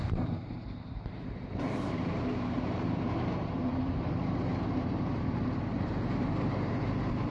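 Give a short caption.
Tractor engine under load together with a Gehl 400 forage harvester's cutterhead and blower running as it chops standing corn.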